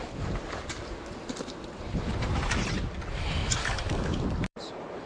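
Wind buffeting the microphone outdoors, a low rough rumble that grows louder about halfway through, then cuts off suddenly just before a man speaks.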